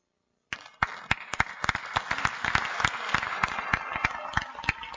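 Audience applauding, starting suddenly about a second in, with single close claps standing out; the clapping is densest in the middle and thins to scattered claps near the end.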